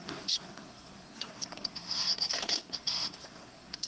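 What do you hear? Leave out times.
Camera being repositioned by hand to zoom in: scattered small clicks and creaks.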